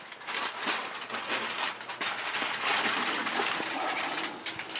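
A large sheet of aluminium foil crinkling and rustling as it is handled and shaken out, louder in the second half.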